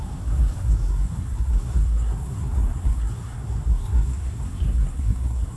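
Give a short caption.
Uneven, gusting rumble of wind buffeting the microphone.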